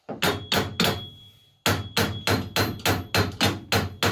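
Hammer blows on a two-jaw puller clamped on a sailboat's propeller-shaft coupling, metal on metal with a faint ring, struck to shock the seized coupling loose from the shaft. Three blows come about half a second in, then after a short pause a steady run of about three a second.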